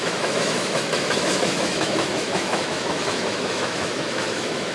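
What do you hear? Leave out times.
Freight train of railroad tank cars rolling past steadily, with continuous wheel-on-rail rumble.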